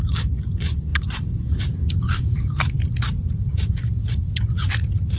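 A person chewing a raw sweet pepper close to the microphone: a quick, irregular run of crisp crunches from the juicy, crunchy flesh.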